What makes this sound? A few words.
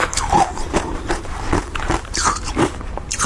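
ice chewing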